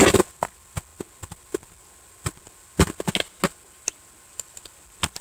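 Sparse computer keyboard key presses and mouse clicks, one or a few at a time, with a small cluster a little over two and a half seconds in and a short louder noise right at the start.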